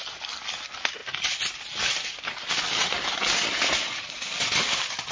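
Aluminium foil crinkling and crackling as it is folded by hand around a meat parcel in several layers.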